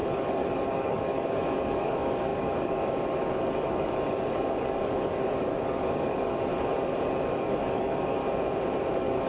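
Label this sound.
drone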